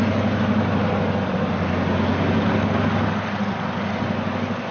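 EMD GP38-2 diesel-electric locomotive's 16-cylinder two-stroke engine running with a steady low throb as it works a string of hopper cars, getting somewhat quieter over the last second or so.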